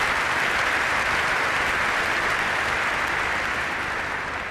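Spectators' applause at a tennis match, many hands clapping, dying away near the end.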